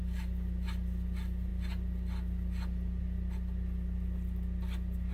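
Socket ratchet clicking as a loosened motorcycle rear axle nut is run off, with soft clicks about twice a second. A steady low hum runs underneath.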